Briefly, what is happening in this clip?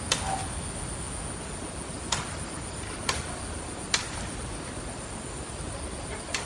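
Short, sharp cracks of twigs and small branches snapping, about seven scattered irregularly over a faint steady hiss with a thin high whine.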